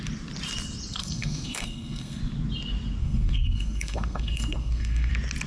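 Spinning rod and reel handled during a cast: a sharp click about one and a half seconds in, scattered small clicks and handling rustle, and a quick run of clicks near the end. Short bird chirps come and go in the background.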